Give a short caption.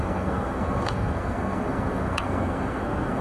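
Steady low hum of a running vehicle engine under an even outdoor background noise.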